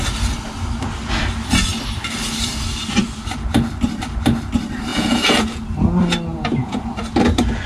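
Car interior trim being handled and fitted: scattered small clicks and taps with rubbing and scraping of parts.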